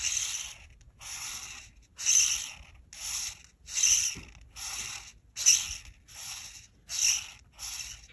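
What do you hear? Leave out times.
Art marker tip scratching across paper in rapid back-and-forth strokes as an area is filled in with colour.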